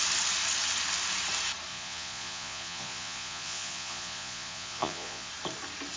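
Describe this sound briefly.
Diced onion frying and sizzling in a nonstick pan, a wooden spatula stirring and scraping with scattered sharp taps.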